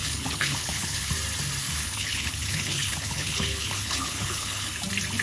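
Kitchen tap running into a stainless steel sink, the stream splashing over eggs as they are rinsed by hand.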